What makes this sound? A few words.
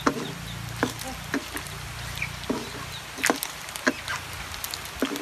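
wok stirring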